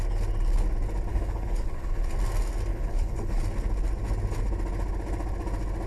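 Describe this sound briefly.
Mini excavator's diesel engine running hard, heard inside the cab, with the hydraulic breaker on the arm hammering concrete in rapid, continuous blows.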